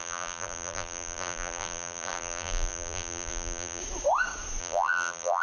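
Steady high-pitched drone of forest insects with a few faint clicks. About four and a half seconds in, a louder rising whistled call starts and repeats about twice a second.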